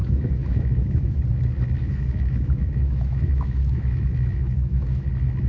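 Motorboat engine running steadily underway: a continuous low rumble, with a faint steady whine above it and wind buffeting the microphone.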